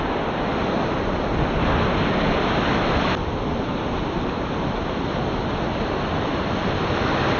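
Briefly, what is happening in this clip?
Ocean surf breaking and washing in foam close to the microphone, a steady rush of water, with wind on the microphone.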